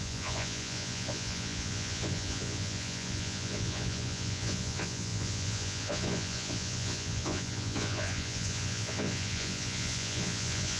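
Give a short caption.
Sliced beef and onions sizzling in a frying pan, with scattered clicks and scrapes of a spatula stirring them, over a steady low hum.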